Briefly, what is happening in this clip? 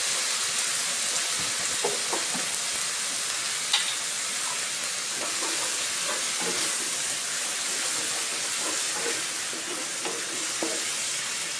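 Stir-fry sizzling in a nonstick wok while a wooden spatula stirs and scrapes through glass noodles, cabbage, shrimp and pork in a little liquid. The sizzle hiss slowly eases off, and a few sharper knocks of the spatula stand out in the later part.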